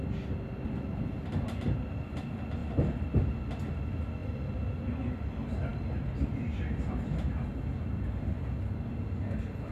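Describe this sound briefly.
Cabin noise of a Thameslink Class 700 electric multiple unit on the move: a steady low running rumble with irregular knocks from the wheels and track, and a faint steady whine above it.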